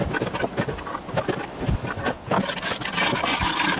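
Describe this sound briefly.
Irregular light clicks, knocks and scrapes of hand tools on metal as a clutch pressure plate is fitted and bolted onto an engine flywheel.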